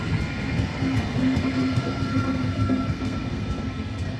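DSB Twindexx double-deck passenger train rolling past the platform: a steady rumble of wheels on rail with a held electric whine and faint clicks. It fades slowly as the train moves along.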